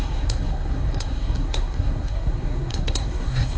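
Computer mouse clicking: about half a dozen sharp single clicks, two of them close together, over a low steady hum.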